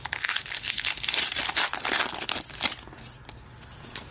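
An O-Pee-Chee hockey card pack wrapper being torn open and crinkled by hand: a dense crackling that dies down after about three seconds.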